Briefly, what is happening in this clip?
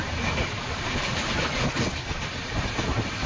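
Passenger train carriage running along the track at speed: a steady rumble with irregular clatter of the wheels on the rails.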